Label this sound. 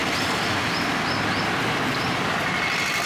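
bird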